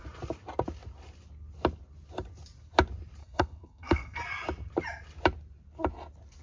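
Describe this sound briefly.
A kitchen knife cutting eggplant on a wooden cutting board, giving a run of sharp, irregular taps and chops.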